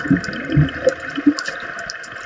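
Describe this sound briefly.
Underwater scuba breathing through a regulator.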